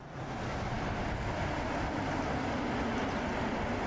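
Steady rushing roar of a motorcade of cars driving past on asphalt, mostly tyre and engine noise, fading in at the start.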